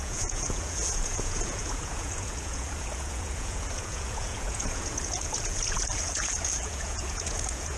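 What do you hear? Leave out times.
Shallow river running steadily over a gravel bed.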